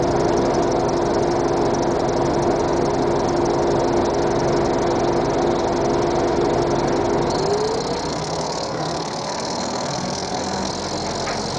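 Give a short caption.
Detroit Diesel Series 50 diesel engine of a 1996 NovaBUS RTS transit bus running steadily.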